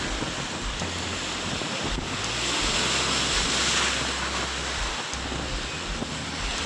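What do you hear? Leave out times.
Rough sea waves breaking and washing over the boulders of a rock seawall, the hiss surging a few times as each wave comes in, with wind buffeting the microphone.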